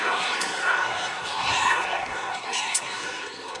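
Court sound from a live basketball game: a basketball dribbled on the hardwood floor, with faint voices and short high squeaks in the hall.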